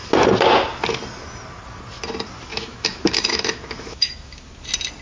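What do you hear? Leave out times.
Metal bolts and flat metal linkage bars clinking, rubbing and scraping as they are handled and set down on a wooden workbench.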